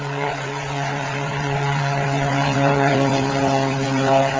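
Cessna AgTruck crop duster's piston engine and propeller droning steadily as it flies low on a spraying pass, growing louder to a peak about three seconds in as it comes overhead.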